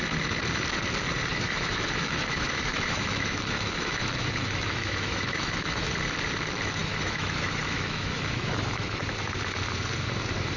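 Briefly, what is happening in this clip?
Heavy rain hissing steadily, with a motorcycle engine running underneath at varying pitch while riding.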